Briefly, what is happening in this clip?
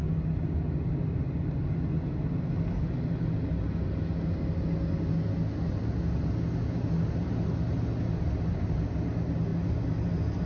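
Steady low road and engine noise of a car at highway speed, heard from inside the cabin.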